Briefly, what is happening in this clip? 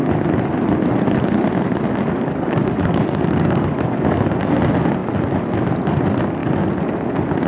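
A large fireworks display fired from a skyscraper and nearby rooftops: a dense, unbroken barrage of bangs and crackling that runs together into one continuous wash of sound.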